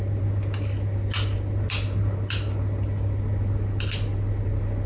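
Two metal spoons clicking lightly against each other while scraping muffin batter off into a paper cup: a handful of short clicks, two in quick succession near the end, over a low steady hum.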